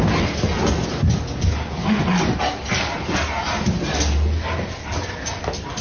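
A dog making short vocal sounds while it plays tug with a cloth blanket, with cloth rustling and a few knocks from the scuffle.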